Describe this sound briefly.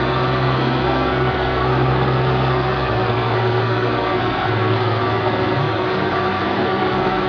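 Halm Super Jet two-color offset envelope press running, a steady mechanical whir with a low hum underneath.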